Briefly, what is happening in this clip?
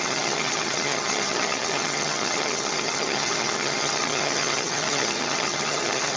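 Metal lathe running steadily as a carbide insert turns down a steel shaft, a constant machine hum with a faint whine above it.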